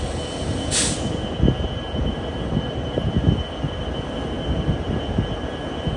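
EMD GP60 diesel locomotive rolling slowly, with a steady low rumble and irregular clunks from the wheels and running gear. A short hiss comes about a second in.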